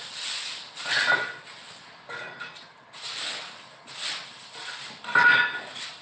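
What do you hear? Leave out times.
Irregular scraping and knocking of a small hand tool working a cement floor and wall base, in uneven bursts with short clinks.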